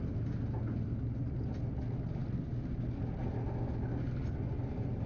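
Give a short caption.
Heritage locomotive running slowly along the line, a steady low rumble with a constant hum, heard from beside its cab.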